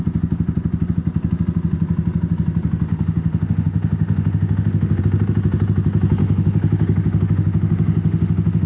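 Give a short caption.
Mutt Mongrel 125's single-cylinder four-stroke engine idling steadily, an even rapid pulsing with no revs.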